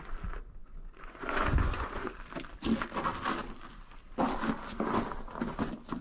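Footsteps crunching on loose gravel and broken rock, a run of irregular crunches and clicks.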